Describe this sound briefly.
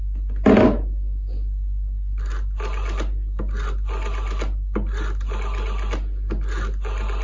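Black Japanese rotary-dial telephone.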